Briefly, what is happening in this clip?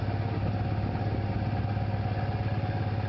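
Small off-road vehicle engine, most likely an ATV's, running steadily with its note shifting in steps with the throttle.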